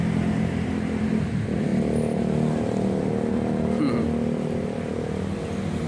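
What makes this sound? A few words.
vehicle engine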